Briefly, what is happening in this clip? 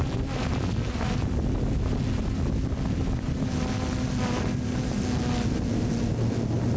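A multirotor FPV drone's electric motors and propellers humming steadily, heard through the onboard camera's microphone, with wind rushing over the microphone.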